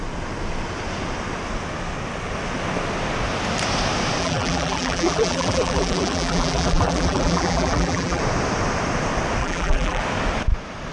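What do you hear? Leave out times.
Ocean surf washing up a sandy beach, with wind rushing on the microphone.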